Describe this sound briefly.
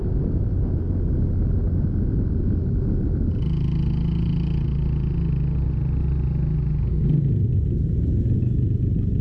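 Yamaha Mio Gravis scooter's single-cylinder engine running at riding speed, mixed with a heavy low rumble of wind and road noise. The sound shifts abruptly a few times.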